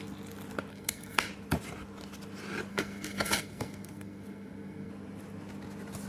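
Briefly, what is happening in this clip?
Cardboard and paper handling as a McDonald's Pokémon card folder is opened and a cardboard insert slid out.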